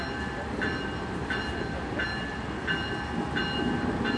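Locomotive warning bell ringing steadily, about one and a half strikes a second, as the train moves slowly. A low diesel rumble runs underneath and swells a little near the end.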